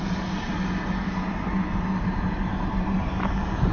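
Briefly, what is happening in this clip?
Steady vehicle engine and road noise, slowly growing louder.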